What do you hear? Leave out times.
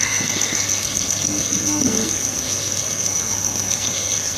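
Rural daytime ambience.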